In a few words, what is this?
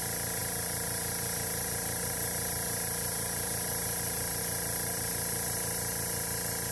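airbrush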